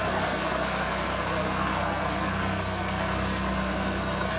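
Steady running noise of a vehicle in motion, with an even low hum and no single events standing out.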